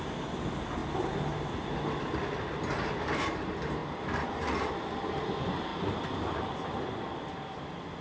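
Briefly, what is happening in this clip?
Low-floor street tram passing close by on street rails: a steady rolling rumble that swells as it goes past.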